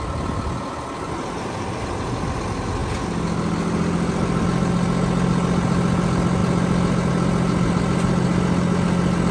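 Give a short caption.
A box truck's engine idling steadily.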